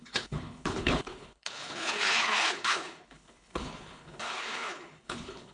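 Personal bullet-style blender running in two short bursts of about a second and a half each, blending milk and cocoa powder. Before the first burst come a few plastic clicks as the cup is fitted to the base.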